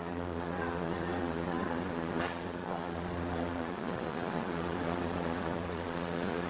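Passenger coaches of an Indian Railways Rajdhani Express rolling slowly into a station, heard from on board: a steady rumble of wheels on track with a low hum underneath.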